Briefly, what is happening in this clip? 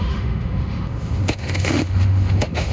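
Shovel and hand scoop scraping through gravel and wet, red-tinted cement slurry in repeated strokes while the mix is stirred, over a steady low rumble.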